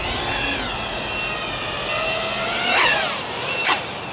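Brushless motors of a small FPV racing quadcopter whining, rising and falling in pitch with the throttle. Sharp knocks about three and four seconds in and a burst of noise near the end come as the quad hits the wet grass and its props stop.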